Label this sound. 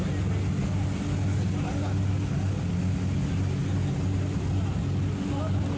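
race car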